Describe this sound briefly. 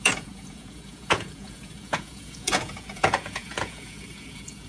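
Pot of water with pork neck heating toward a simmer.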